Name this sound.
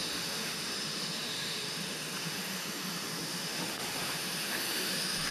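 drone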